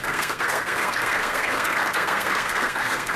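Audience applauding: dense clapping that starts suddenly and stays loud and steady.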